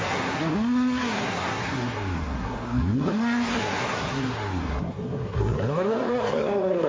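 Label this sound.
car exhaust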